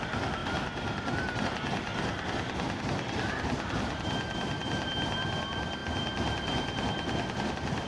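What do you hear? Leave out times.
Fairground ride in motion: its cars running round a circular, undulating track, making a steady rumbling rolling noise.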